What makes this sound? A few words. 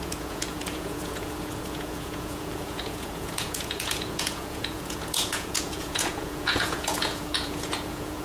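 RC car parts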